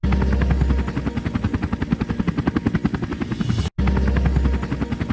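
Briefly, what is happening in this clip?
Helicopter in flight, its main rotor beating in a fast, even pulse over the turbine noise.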